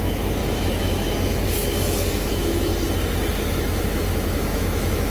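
DT668 steam locomotive standing at the platform with its train, giving a steady low rumble and hiss. A short, sharp hiss of steam comes about two seconds in.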